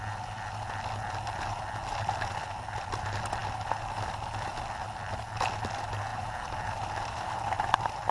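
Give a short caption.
Mountain bike rolling fast down a loose-stone dirt singletrack: a steady rush of tyre and wind noise.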